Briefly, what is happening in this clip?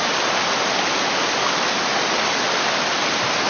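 River water rushing over rocks and rapids, a steady even hiss that does not let up.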